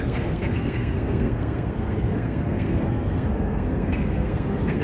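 Steady low rumble of trackside city background noise, with a few faint short bird chirps scattered through it.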